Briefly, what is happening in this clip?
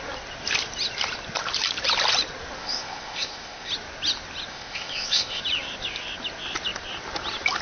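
Hands splashing and sloshing in a shallow muddy puddle while fish are caught by hand.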